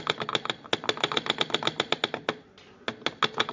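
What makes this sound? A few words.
clicking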